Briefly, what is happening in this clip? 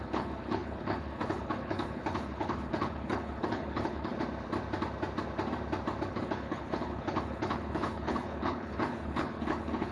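Jawa 350 motorcycle's two-stroke twin engine idling steadily with a fast, even beat.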